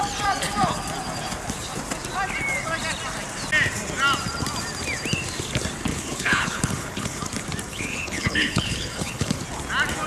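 Footballs being dribbled on artificial turf: many light, irregular knocks of foot-on-ball touches and footsteps, with young players' voices calling now and then.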